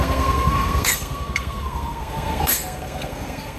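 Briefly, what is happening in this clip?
Hand hammer striking red-hot leaf-spring steel on an anvil: single blows at uneven intervals.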